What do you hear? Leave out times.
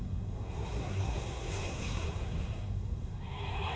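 A woman breathing slowly and deeply while holding a yoga stretch, close to the microphone.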